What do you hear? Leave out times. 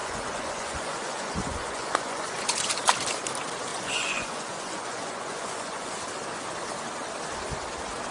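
Mountain stream running steadily over stones.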